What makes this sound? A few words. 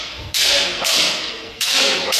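shinai strikes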